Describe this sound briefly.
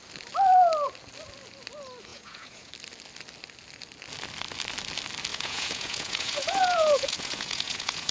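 Wood fire crackling and chicken heads sizzling on a hot griddle over the flames.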